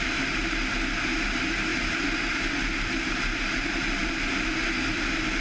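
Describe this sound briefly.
Van's RV-7's 200 hp Lycoming IO-360 four-cylinder engine and propeller running in flight: a loud, constant drone with no change in pitch.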